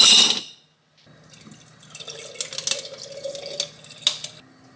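Water: a short loud rush at the start, then faint drips and small ticks over a low steady hum.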